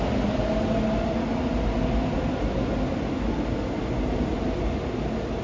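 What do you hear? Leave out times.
Seoul Subway Line 4 electric train running through the station without stopping, with a steady rumble of wheels on rail.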